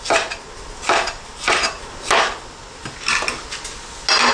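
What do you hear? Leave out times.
Chinese cleaver chopping a tomato on a wooden cutting board.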